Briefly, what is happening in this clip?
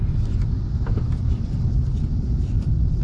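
A steady low rumble.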